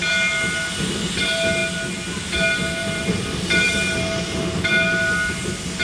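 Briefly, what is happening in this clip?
Shay geared steam locomotive No. 5 working with steam hissing from its open cylinder cocks.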